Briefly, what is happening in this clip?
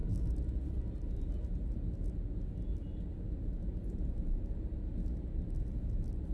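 Steady low rumble of a car's road and engine noise, heard from inside the cabin while driving at highway speed.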